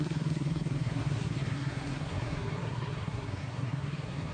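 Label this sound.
vehicle engine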